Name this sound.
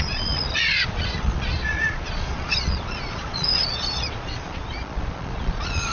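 birds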